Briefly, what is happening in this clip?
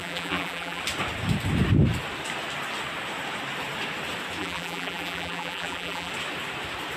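Rain falling steadily, a constant hiss on the ground and plants. A few brief low thumps break through it.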